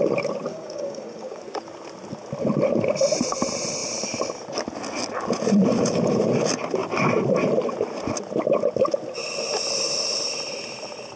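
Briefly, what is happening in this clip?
A scuba diver breathing through a regulator, heard underwater.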